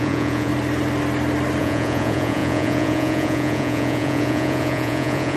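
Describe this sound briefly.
Tractor engine running steadily, powering a rear-mounted air-blast blower sprayer as it throws spray mist.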